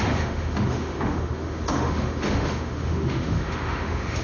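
Glass booth door knocking and rattling in its frame about four times, over a low steady hum.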